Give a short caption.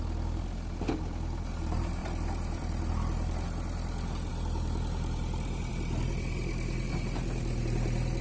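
JCB backhoe loader's diesel engine running steadily as the loader works through brush, with a couple of short sharp clanks along the way.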